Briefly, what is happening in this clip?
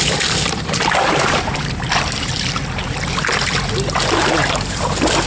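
Splashing and sloshing in shallow muddy water as fish thrash and are grabbed by hand.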